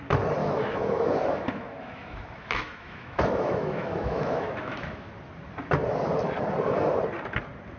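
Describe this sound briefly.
Skateboard riding a mini ramp.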